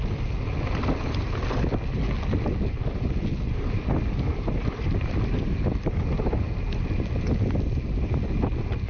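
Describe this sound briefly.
Wind buffeting the microphone while a 2021 Giant Trance X 29 mountain bike rolls down a dirt trail at speed, its tyres on the ground and many small clicks and rattles from the bike over bumps.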